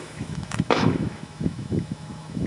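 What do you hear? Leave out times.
A revolver being unloaded and reloaded by hand.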